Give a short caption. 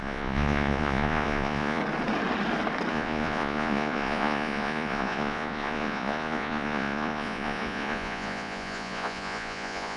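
Specialized Levo electric mountain bike being ridden: tyres rolling on tarmac under a steady hum.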